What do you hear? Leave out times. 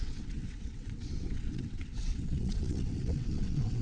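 Mountain bike rolling fast down dirt singletrack, heard as a loud, steady rumble of wind buffeting the ride-mounted camera's microphone. Tyre noise and scattered rattles and knocks from the bike run through it.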